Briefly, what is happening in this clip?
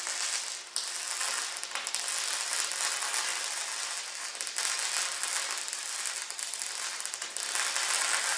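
MIG welding arc crackling as a single-pass butt weld is run on metal plates with a Kemppi MIG welder.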